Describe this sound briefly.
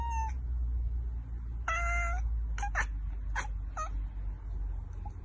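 Long-haired cat meowing.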